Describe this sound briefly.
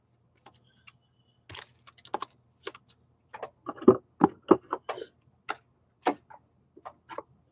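Trading cards being handled and set down on a desk.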